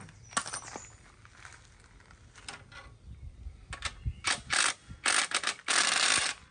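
Cordless drill-driver with a socket running a bolt tight on a steel trailer bracket: several short bursts, then one longer run of about a second and a half, after a few sharp metal clicks of tools against the bracket.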